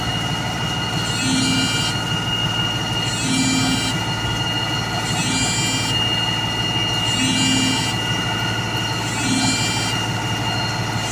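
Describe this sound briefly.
US Jetting 4018 sewer jetter running with a steady drone, its high-pressure pump driving water through a penetrator nozzle.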